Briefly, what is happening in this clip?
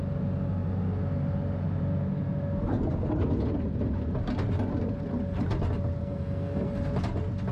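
Diesel engine of a compact earthmoving machine running steadily.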